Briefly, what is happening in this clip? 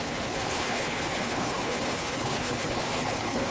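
Steady background hiss of a large factory hall, with a faint constant machine hum and no distinct events.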